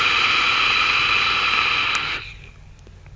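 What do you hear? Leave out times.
Mouth draw through a Hellvape Destiny RTA single-coil rebuildable tank atomizer fired at 55 watts.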